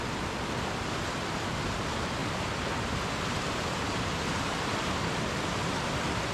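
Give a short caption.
Rushing water of a fast, raging river: a steady, unbroken rush.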